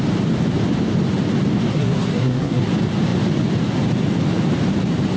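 Wind rumbling steadily on the microphone over the wash of sea surf.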